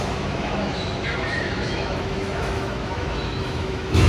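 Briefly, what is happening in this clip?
Schindler 5500 lift's automatic doors sliding closed, with a faint steady hum.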